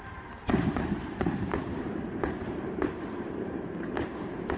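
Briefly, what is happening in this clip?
Aerial fireworks going off.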